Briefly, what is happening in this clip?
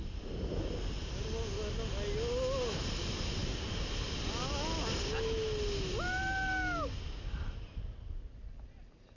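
Wind buffeting an action camera's microphone in tandem paragliding flight.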